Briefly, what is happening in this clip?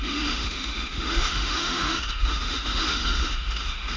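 Off-road dirt bike engine heard from a camera on the moving bike, its revs rising and falling continuously, with a steady low rumble and rattling underneath.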